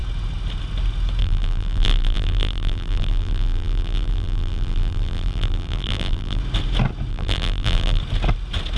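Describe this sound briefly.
Touring motorcycle at road speed: a steady low engine drone under wind rushing over the microphone.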